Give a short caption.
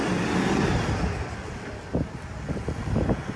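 Autocar front-loader garbage truck's engine revving up and down to drive the hydraulic arms as a dumpster is lifted over the cab, emptied and started back down. Four short, sharp air hisses cut in over the engine.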